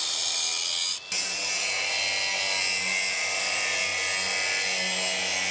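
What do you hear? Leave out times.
A propane-powered forklift's engine running while lowering a truck bed.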